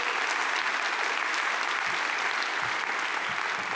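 Audience applauding: dense, steady clapping from a large crowd.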